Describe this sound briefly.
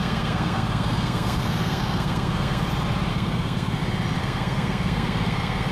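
Heavy-haulage truck's diesel engine running steadily at low revs as the truck creeps slowly forward, a deep, even engine note.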